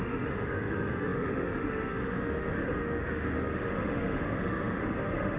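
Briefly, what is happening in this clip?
Daejeon Metro Line 1 subway train running through a tunnel, heard from inside the car: a steady, loud rumble of wheels on rail.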